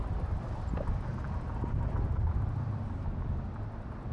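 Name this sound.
wind noise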